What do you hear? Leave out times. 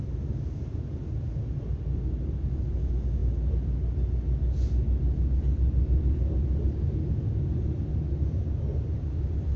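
An ES2G Lastochka electric train running, heard from inside the passenger car.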